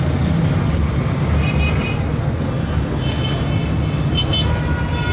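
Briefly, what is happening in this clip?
Steady low rumble of road traffic.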